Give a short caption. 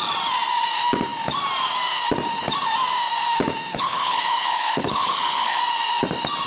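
Howling Peony 500-gram, 25-shot fireworks cake firing: a continuous howling whistle from the rising shells, dipping in pitch again and again, punctuated by many sharp bangs of launches and bursts.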